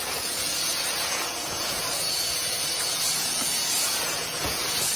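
Stick vacuum cleaner running steadily: an even rush of air with a thin high whine over it, and one brief knock near the end.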